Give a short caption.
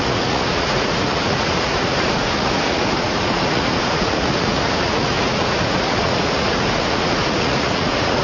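Steady rushing wind noise on the microphone of a camera riding on an RC fixed-wing plane in flight, with a faint thin high tone above it.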